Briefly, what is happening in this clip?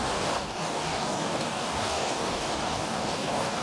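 Hurricane-force wind and driving rain: a loud, steady rush with heavy wind buffeting on the microphone, broken by a few brief dips.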